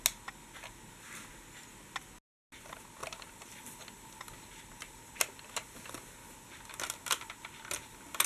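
Light plastic clicks and taps from hands handling toy trams, scattered and sparse, with a cluster of sharper clicks near the end.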